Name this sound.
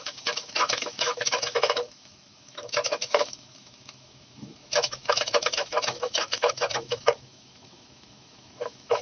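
spatula stirring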